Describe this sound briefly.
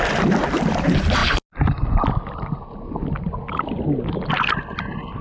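Sea water splashing hard around the camera as a swimmer plunges into the sea.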